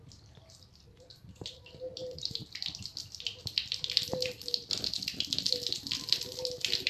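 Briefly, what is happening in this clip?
Water being poured onto a hard floor and splashing around a dried root.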